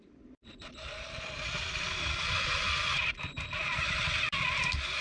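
Electric drill running and boring into a small wooden lure body, enlarging a hole with the next size of bit. It starts about half a second in, dips briefly twice as the bit loads, and stops just before the end.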